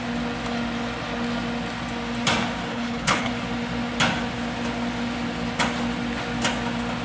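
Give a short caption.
Vitronics GP-104 belt furnace running: a steady fan hum with an even hiss. About half a dozen sharp clicks come at irregular intervals.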